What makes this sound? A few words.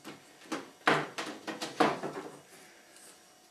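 inlet valve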